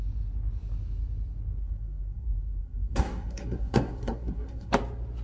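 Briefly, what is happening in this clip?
Low steady room hum.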